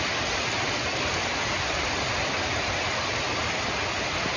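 Steady rainfall, an even hiss with a few faint, sharp drop ticks.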